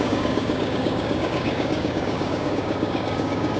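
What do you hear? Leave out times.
GE AC4400CW locomotive's 16-cylinder FDL diesel engine running steadily as it pulls a freight train away, slowly fading.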